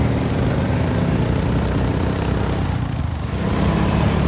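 Modified off-road riding lawn mower's small engine running as it pulls a loaded trailer through brush, easing off briefly about three seconds in and then picking back up.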